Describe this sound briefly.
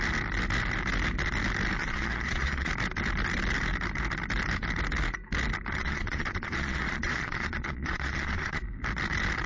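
Steady, loud wind and riding rumble picked up by an action camera on a mountain bike rolling along a rough, muddy dirt track, with a strong constant hiss.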